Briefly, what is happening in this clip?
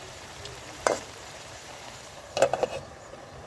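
Metal spatula stirring and scraping food in a steel wok over a steady frying sizzle, with a handful of sharp clinks as it strikes the pan.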